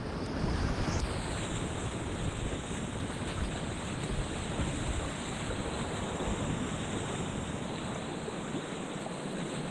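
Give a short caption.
Whitewater rapids rushing loudly around a kayak, heard from on board in a steep, rocky creek.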